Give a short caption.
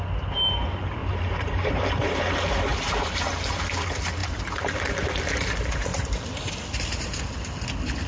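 Water splashing and trickling as a dog paddles while swimming.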